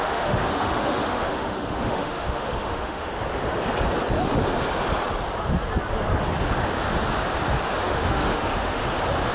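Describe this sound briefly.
Small waves breaking and washing up a sandy beach, with gusty wind rumbling on the microphone.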